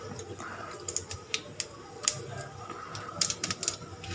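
Mustard seeds popping and spluttering in hot oil in an aluminium kadai: scattered, irregular sharp little pops. Near the end a louder hiss rises.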